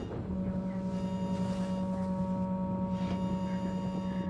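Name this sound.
hum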